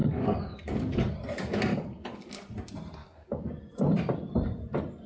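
Irregular clatter of hand work on hoses and fittings in a car's engine bay: clicks, rustling and knocks, with a sharper knock about three and a half seconds in.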